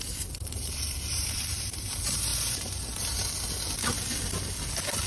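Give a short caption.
Marinated chicken pieces sizzling on the grate of a charcoal grill: a steady hiss, with a few light clicks of metal tongs.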